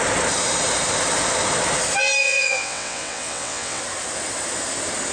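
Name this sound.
diesel locomotive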